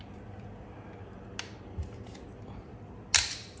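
Plastic latches on a Braun Series 5 shaver's housing being worked loose by hand: a couple of small clicks, then one loud, sharp snap near the end as a part comes free.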